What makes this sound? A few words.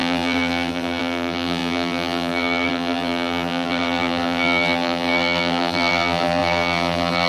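truck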